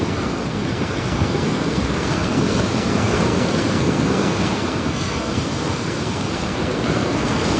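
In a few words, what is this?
ocean waves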